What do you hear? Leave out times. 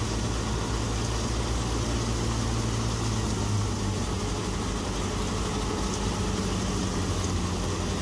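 Massey Ferguson 375 tractor's four-cylinder diesel engine running steadily under load while driving a wheat thresher.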